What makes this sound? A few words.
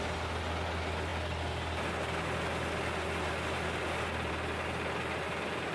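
truck engine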